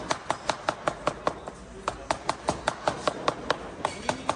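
Cleaver chopping cooked meat on a wooden cutting board in quick, even strokes, about five a second, with a brief pause a little before halfway.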